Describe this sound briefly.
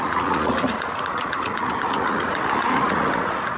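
Road traffic passing close by.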